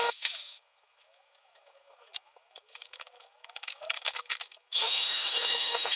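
Angle grinder with a cutting disc slicing thin sheet steel for a repair patch, in two short cuts: one that stops under a second in, and another from about five seconds in lasting about a second and a half. Light clicks and taps of the metal being handled come between the cuts.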